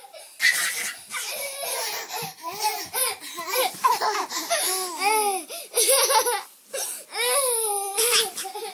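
Baby laughing in repeated high-pitched giggles and belly laughs, starting about half a second in and building to long bouts of laughter in the middle.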